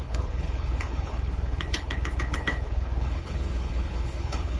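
A metal spoon stirs and scrapes in a metal kadai of prawn masala. Partway through it is tapped quickly on the pan's rim about eight times, each tap ringing. Near the end the lid is handled to cover the pan, over a steady low rumble.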